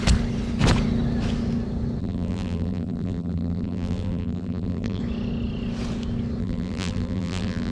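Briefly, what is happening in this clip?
A steady low hum runs throughout, with a few faint bird chirps.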